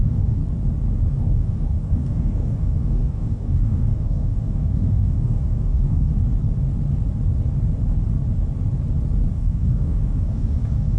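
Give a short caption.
Steady low rumble of a car on the move, heard from inside the cabin: engine and road noise, even throughout.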